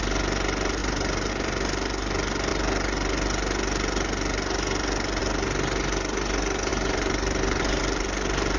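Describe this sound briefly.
A steady, unchanging machine-like drone: a constant noisy rumble with a few held hum tones, no change in level.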